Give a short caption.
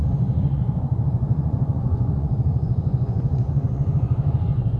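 Traffic at a busy city intersection: a steady low rumble of engines running and passing.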